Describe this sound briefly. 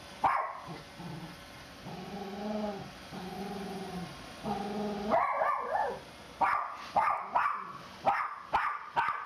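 Miniature pinscher growling low at a robot vacuum, with a couple of sharp barks.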